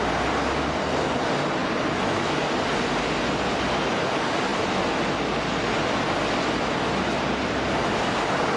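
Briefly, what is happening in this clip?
Steady, loud machinery noise of a waste shredding and RDF processing line running.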